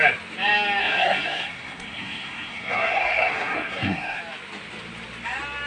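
A pen of hungry goats bleating loudly for feed, several long wavering calls one after another from different animals.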